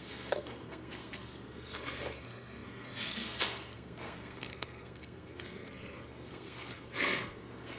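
A dog whining in short, thin, high-pitched squeaks, several close together about one and a half to three seconds in and again once or twice later.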